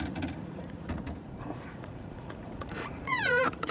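Hooked spotted bass splashing and thrashing at the water's surface beside the boat as it is landed, with scattered sharp clicks and rattles. About three seconds in, a short, high cry rises and falls in pitch.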